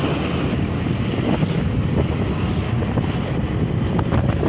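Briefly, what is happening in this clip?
Steady vehicle noise.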